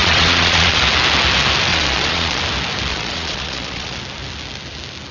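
Rain-like hiss with a low rumble underneath, closing the track; it cuts in abruptly and fades out slowly.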